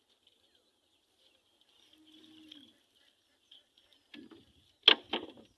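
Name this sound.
chirping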